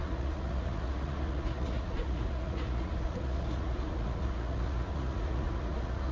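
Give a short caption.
Walt Disney World monorail running along its beamway, heard from inside the cabin: a steady low rumble with a constant hum of a few held tones and occasional light ticks.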